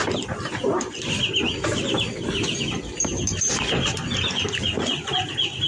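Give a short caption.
Birds calling: runs of quick, high chirps throughout.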